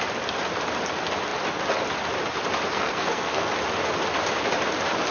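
Steady rain falling: an even hiss with the faint patter of individual drops, growing slightly louder toward the end.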